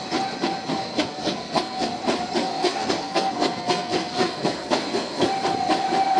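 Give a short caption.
Narrow-gauge Mh.1 steam locomotive working hard at the head of the train, heard from a carriage window.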